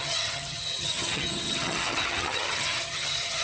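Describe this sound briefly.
Mikado Logo 600 electric RC helicopter flying 3D aerobatics on 12S power: a steady high whine from its Kontronik Pyro motor held at one speed by the speed controller.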